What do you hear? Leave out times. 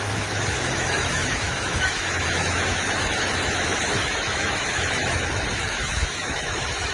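Steady rushing of a shallow rocky river, with wind rumbling on the microphone.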